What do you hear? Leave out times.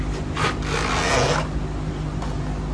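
Cricket bat grip being pulled out of its cardboard box.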